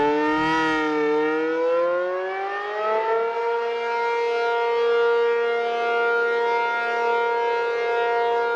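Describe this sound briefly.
ACA P-50 rotating electromechanical siren sounding the attack signal.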